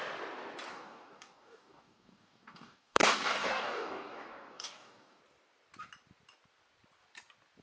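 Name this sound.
shotgun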